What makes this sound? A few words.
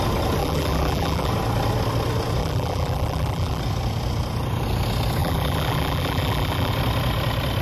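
truck engine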